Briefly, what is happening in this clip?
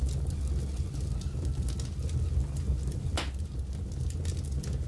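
Wood fire of stacked logs burning.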